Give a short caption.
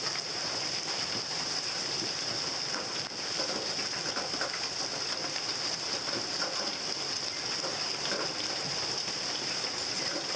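Hailstorm: hail and heavy rain pelting down in a dense, steady patter of many small impacts.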